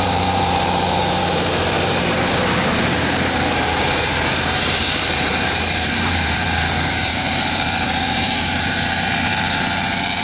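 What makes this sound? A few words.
truck engine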